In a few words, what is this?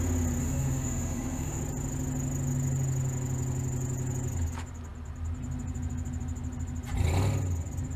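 pickup truck engine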